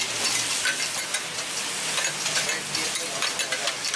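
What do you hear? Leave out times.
Yakisoba noodles and cabbage sizzling on a hot flat-top griddle as a metal spatula turns and tosses them. Frequent sharp scrapes and clicks of the steel spatula on the griddle run over a steady frying hiss.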